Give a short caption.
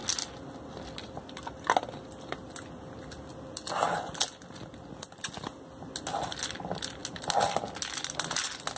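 A dog pushing a clear plastic treat-dispensing ball around a wooden floor, with irregular clicks and knocks from the ball and the dry kibble inside it. Mixed in is the dog crunching the kibble that falls out.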